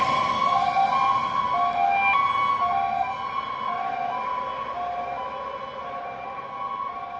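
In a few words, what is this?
fire engine siren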